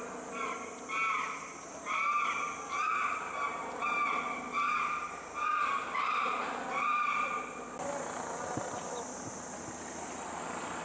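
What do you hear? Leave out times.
Outdoor summer ambience with a steady high-pitched insect drone.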